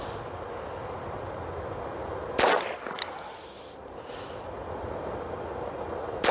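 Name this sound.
revolver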